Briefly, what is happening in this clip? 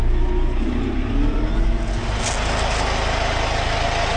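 John Deere tractor's diesel engine running, heard from inside the cab, its pitch shifting up and down as the front loader works.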